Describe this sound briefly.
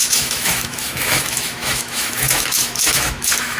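Kitchen knife cutting through a slab of Rice Krispies treats on parchment paper: a run of short, irregular crackles and scrapes as the blade presses down and drags through.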